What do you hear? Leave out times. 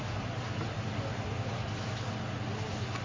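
A steady, low machine hum over a constant noise, with a few faint taps.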